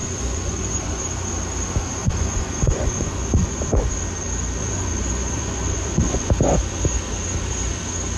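A steady high insect trill over a low hum, broken by short dull knocks of the handheld camera being handled. The knocks come in two bunches, about two to three and a half seconds in and again about six seconds in.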